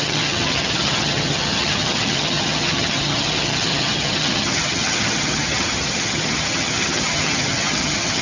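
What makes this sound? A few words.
waterfall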